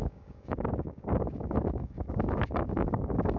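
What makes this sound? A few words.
vehicle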